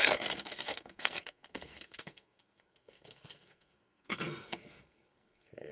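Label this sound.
card pack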